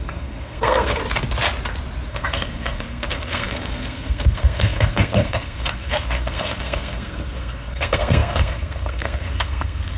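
Shiba inu and black cat moving about on tatami mats: scattered soft taps and clicks of paws and claws, with a quick run of knocks about halfway through and a single thump near the end.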